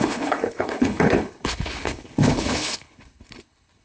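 Rustling and crinkling of old packing paper and plastic bags as parts are handled in a cardboard box, in irregular bursts that stop about three seconds in.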